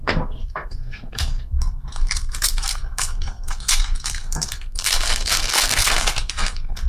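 Foil wrapper of a trading-card pack being torn open and crinkled, amid the clicks and snaps of cards being handled, with a denser stretch of crinkling about five and a half seconds in.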